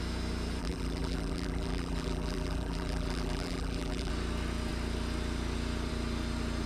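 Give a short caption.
Wood-Mizer LT15 portable band sawmill running steadily under load, its band blade sawing a deep slab cut through a pine log.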